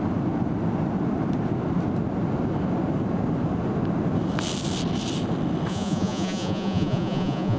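Steady low rumble of an airliner cabin in flight: jet engine and airflow noise. From about four seconds in, short bursts of high hiss come and go for a few seconds.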